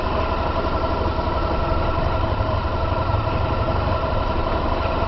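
Honda VFR1200X Crosstourer's V4 engine running steadily at low revs as the motorcycle rides slowly along a rough dirt track.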